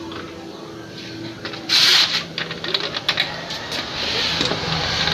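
A few light clicks as a hand works the front-panel power button of a Sharp slim CRT TV, switching it on to standby, after a brief rustle about two seconds in. A faint steady low hum sits under the clicks.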